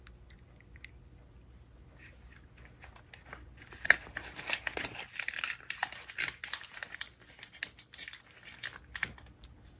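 A cat crunching small dry treats, a quick run of crisp crackles that starts about three seconds in and goes on for several seconds.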